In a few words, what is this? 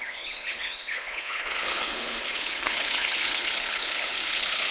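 birds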